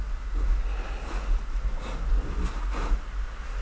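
Small wood lathe running with a steady low hum, while a micro turning tool scrapes faintly and intermittently at a spinning cherry handle.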